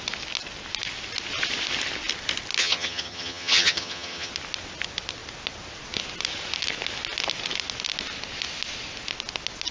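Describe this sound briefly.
Small fire of split green western red cedar heartwood kindling crackling.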